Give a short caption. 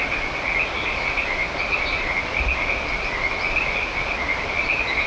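A chorus of frogs calling continuously: many overlapping calls merge into one dense, unbroken trilling, with scattered higher calls standing out now and then.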